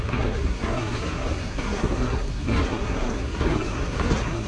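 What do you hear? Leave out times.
Mountain bike being ridden along a dirt trail: steady wind rumble on the microphone, tyres on dirt, and frequent clacks and rattles from the bike over bumps.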